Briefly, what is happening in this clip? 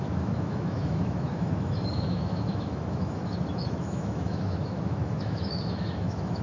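Outdoor ambience: many small birds chirping on and off over a steady low background noise.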